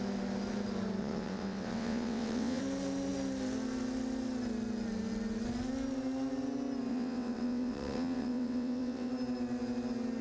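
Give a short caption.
Electric motors and propellers of an FPV model aircraft heard from its onboard camera: a loud, steady pitched whine.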